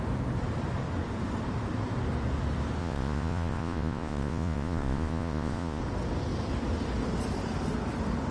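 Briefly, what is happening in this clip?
Road traffic noise with wind blowing on the microphone.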